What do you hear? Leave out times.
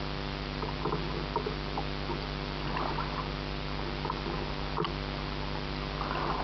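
Kayak paddling heard from a camera fixed to the hull: scattered soft knocks and light splashes at irregular intervals as the paddle dips and bumps the kayak, over a steady low hum.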